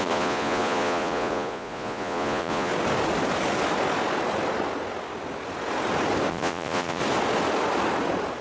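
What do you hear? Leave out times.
Surf.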